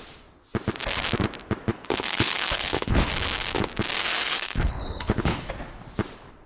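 Fireworks bursting: deep booms, the biggest about three and four and a half seconds in, among sharp pops and crackling.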